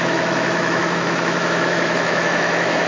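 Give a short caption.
Fire engine's engine running steadily.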